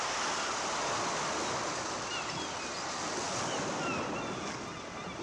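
Steady outdoor rushing noise, like wind or surf, with a few faint high chirps, easing off a little near the end.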